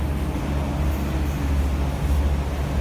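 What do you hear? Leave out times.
A steady low mechanical hum with a background of noise and faint voices.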